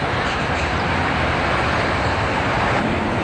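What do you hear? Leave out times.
City street ambience.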